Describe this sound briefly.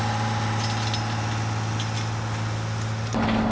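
John Deere 7810's six-cylinder diesel engine running steadily under load while pulling a moldboard plow, growing louder as the tractor approaches.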